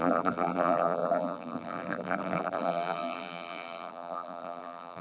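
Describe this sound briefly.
Scuba diver breathing through a regulator underwater.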